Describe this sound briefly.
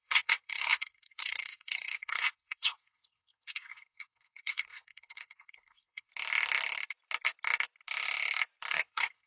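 Wooden mallet tapping a carving chisel into a wooden door panel: quick light knocks in uneven runs.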